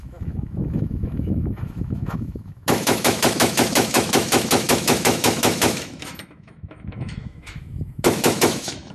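An FN SCAR rifle, fresh out of a mud puddle, firing a fast string of about twenty shots at roughly seven a second for about three seconds. A few more quick shots follow near the end. The rifle keeps cycling without choking.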